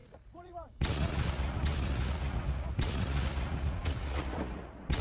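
Heavy gunfire starting about half a second in: five booming shots roughly a second apart, with a continuous loud rumble between them.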